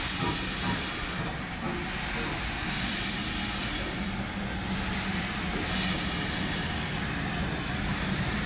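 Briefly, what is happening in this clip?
LMS Jubilee class three-cylinder 4-6-0 steam locomotive 45699 Galatea passing close, steam hissing loudly around its cylinders and wheels, with a rhythmic chuff of exhaust beats.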